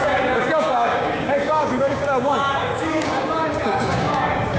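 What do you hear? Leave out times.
Volleyball being served and hit during a rally in a gymnasium: sharp hand-on-ball smacks and ball bounces, over steady, indistinct chatter and calls from players and onlookers that echo in the hall.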